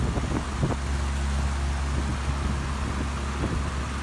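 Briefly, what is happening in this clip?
Steady low mechanical hum.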